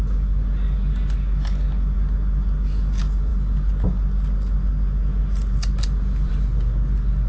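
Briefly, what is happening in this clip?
Scattered small clicks and taps of tools and parts being handled while a MacBook Pro is taken apart, over a steady low hum.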